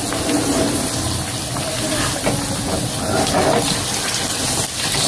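Fatty pork shoulder pieces sizzling steadily as they fry in hot oil in a nonstick pan, with a spatula scraping the pan a few times as the pieces are turned over.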